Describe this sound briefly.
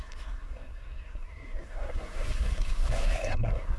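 Wind buffeting the microphone over sloshing sea water.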